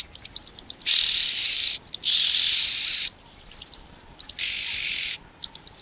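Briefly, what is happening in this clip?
Swainson's spurfowl calling: bouts of harsh, swooping notes, the longest a fast run of about ten in a row.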